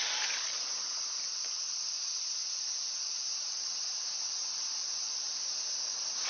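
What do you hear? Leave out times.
Steady high-pitched droning of an outdoor insect chorus.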